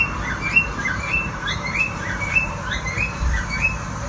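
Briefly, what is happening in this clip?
Cockatiel chirping.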